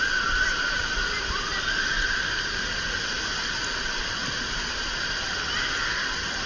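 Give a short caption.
Indoor water-park ambience: a steady wash of running and lapping pool water, with faint distant children's shouts and squeals echoing through the hall.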